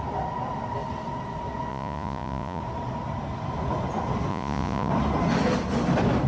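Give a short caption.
Kawasaki C151 MRT train heard from inside the car while running between stations: a steady rumble of wheels on rail with a steady whine.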